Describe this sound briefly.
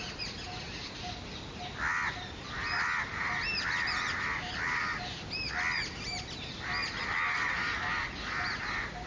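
House crow cawing over and over in quick runs of short caws.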